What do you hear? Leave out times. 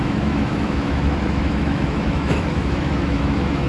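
Electric fan running, a steady even whir with a low hum underneath, and one brief low knock late on.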